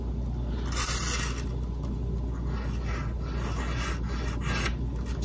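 Edge of a gold lobster-claw clasp rubbed back and forth on a black touchstone, a run of faint, quick scraping strokes from about two and a half seconds in, laying down a gold streak for an acid purity test. A short, louder burst of handling noise comes about half a second in.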